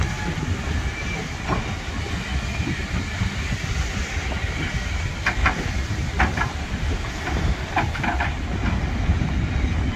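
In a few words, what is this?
train coaches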